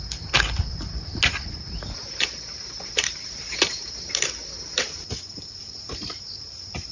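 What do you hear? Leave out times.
A steady, high-pitched insect drone of crickets chirring.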